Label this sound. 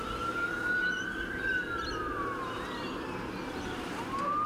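siren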